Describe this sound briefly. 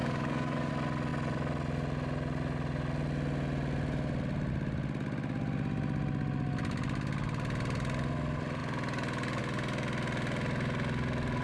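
A two-wheel walking tractor's single-cylinder diesel engine chugging as it hauls a loaded trailer through deep mud.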